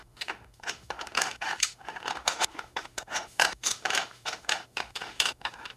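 3D-printed plastic puzzle pieces clicking and knocking against each other and their plastic tray as they are picked up, slid and set down, several irregular clicks a second with short scrapes between them.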